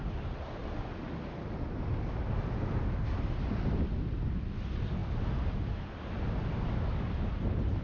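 Wind buffeting the microphone over small waves washing onto the beach, a continuous rushing with a heavy rumble that swells and eases.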